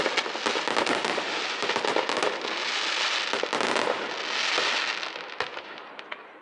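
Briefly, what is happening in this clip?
Fireworks barrage.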